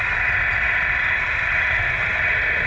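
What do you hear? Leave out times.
1/14-scale Tamiya RC semi trucks running, giving a steady high whine with a few brief rising and falling pitch sweeps as they change speed, over a low rumble.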